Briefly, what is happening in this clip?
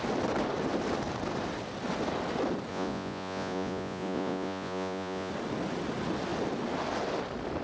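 Small motor scooter's engine running steadily on the move, heavily overlaid by wind rushing over the microphone.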